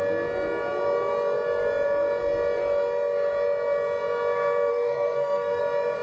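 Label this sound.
siren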